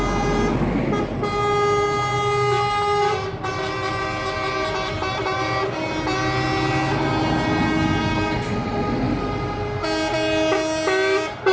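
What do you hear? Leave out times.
Semi-truck air horns sounding again and again as a convoy of tractor units rolls past.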